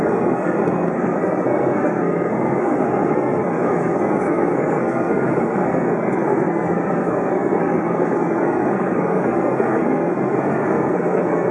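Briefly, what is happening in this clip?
Steady cabin noise of an Airbus A330 airliner in flight, heard from a window seat by the wing: the even rush of the twin jet engines and the airflow.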